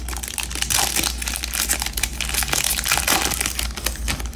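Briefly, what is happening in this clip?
Plastic wrapper of a 2023 Topps Series 1 baseball card pack crinkling as it is handled and opened by hand.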